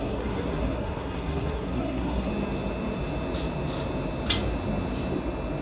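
Steady hum and hiss of a Shonan Monorail suspended car's onboard equipment while it stands at a station, with two faint high steady tones. A few short sharp clicks come about three and a half seconds in.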